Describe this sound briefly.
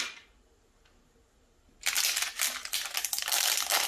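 Sealed plastic bags of LEGO bricks crinkling as hands pick them up and handle them, in three long stretches with small clicks from the loose bricks shifting in between.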